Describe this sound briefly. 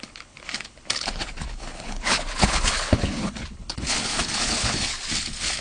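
Plastic wrapping crinkling and rustling as a boxed unit is handled and unpacked from its foam and cardboard packaging.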